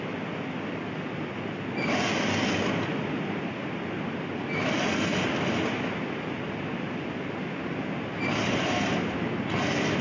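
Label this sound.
sewing machine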